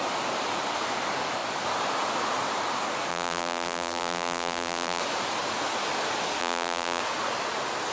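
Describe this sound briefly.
Heavy ocean surf breaking.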